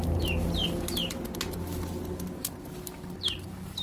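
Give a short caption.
Chicks peeping in short, high, downward chirps, two or three at a time, again and again.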